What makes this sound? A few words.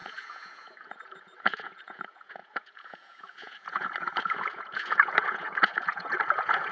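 scuba bubbles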